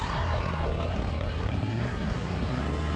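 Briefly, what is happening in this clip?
ATV engine running with a steady low rumble.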